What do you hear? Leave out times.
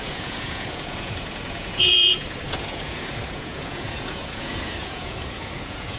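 Motorcycle ride through road traffic, with steady wind and road rumble buffeting an earphone microphone. Vehicle horns honk now and then.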